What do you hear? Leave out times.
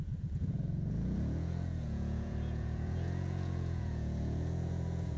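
Kawasaki KVF 750 Brute Force quad's V-twin engine revved hard in repeated rising and falling bursts as the quad struggles nose-down in deep mud.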